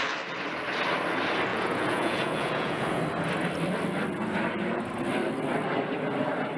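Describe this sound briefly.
Aircraft passing overhead.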